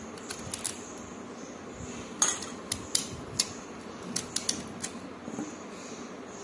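Serrated kitchen knife cutting peeled potatoes and sweet potatoes into small pieces by hand over a steel bowl of water. Scattered sharp clicks and taps of the blade and pieces, a few louder ones between two and a half and three and a half seconds in.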